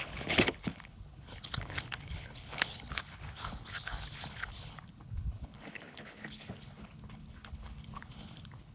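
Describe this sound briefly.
Cats eating close up, crunching dry kibble and chewing in a run of irregular small crunches and clicks.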